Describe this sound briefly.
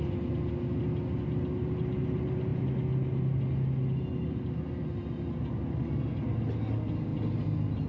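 Bus engine and road noise heard from inside the passenger cabin while driving: a steady low rumble.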